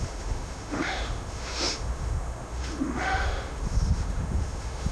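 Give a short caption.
Handling noise and water disturbance as a landing net holding a pike is lowered into canal water to release the fish.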